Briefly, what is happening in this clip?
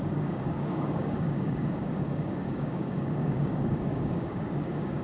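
Steady low road and engine noise heard inside the cabin of a moving car.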